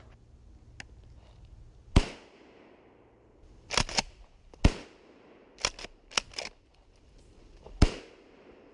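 Three shots from a 20-gauge shotgun, about three seconds apart, each a sharp crack with a short echo trailing off, with quieter clacks between them.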